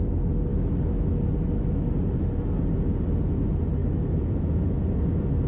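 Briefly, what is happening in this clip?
Steady cabin noise of an Airbus A320-214 in flight, heard from a window seat: a dense, even rumble of engines and airflow.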